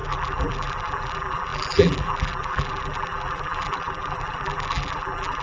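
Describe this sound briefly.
A steady hiss and hum of background recording noise.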